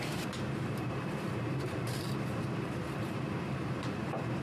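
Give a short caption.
Kitchen noise: a steady fan-like hum with scattered sharp clinks and knocks of metal and crockery.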